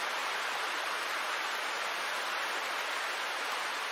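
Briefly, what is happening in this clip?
Steady rain falling, an even hiss with no single drops standing out and no thunder.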